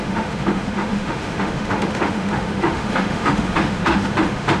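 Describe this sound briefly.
A sailboat's halyard clanging against the mast in the wind.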